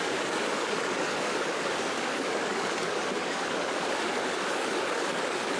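Fast-flowing floodwater rushing through a flooded street: a steady, unbroken rushing noise.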